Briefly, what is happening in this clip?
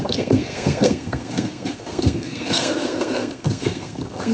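A cardboard box being handled and opened: cardboard scraping and rubbing as flaps are pulled and the inner packaging slides out, with irregular knocks and taps against the box.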